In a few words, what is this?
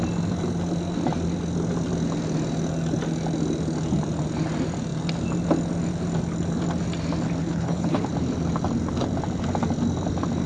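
footsteps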